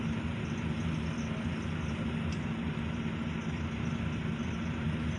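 Steady low drone of an intercity bus's engine and road noise, heard from inside the passenger cabin as the bus runs slowly in traffic.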